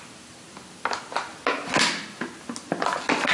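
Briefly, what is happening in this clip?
Foil bath-ball packet crinkling and crackling in the hands as it is handled and torn open, in repeated bursts with short pauses between them.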